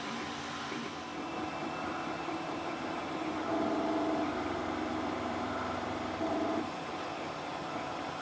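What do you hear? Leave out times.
Flashforge Creator Pro 3D printer running a print.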